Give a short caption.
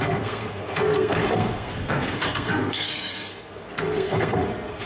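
Industrial machine with a rotating arm running: repeated clattering knocks and clicks over an on-and-off hum and a faint steady high whine.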